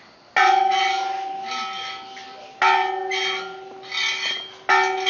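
A bell struck three times, about two seconds apart, each stroke ringing on and slowly fading before the next. The sound cuts off suddenly just after the third stroke.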